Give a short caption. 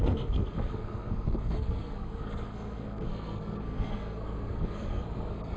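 A lorry's diesel engine idling steadily.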